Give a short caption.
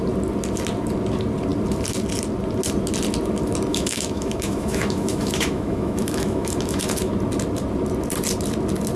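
A cat crunching dry food from a plastic bowl: irregular crisp crunches, denser and louder in a few spells, over a steady low hum.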